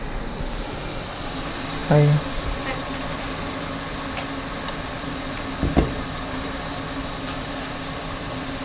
Mathematische Fachbibliothek @ TU Berlin - Enter Mathematische Fachbib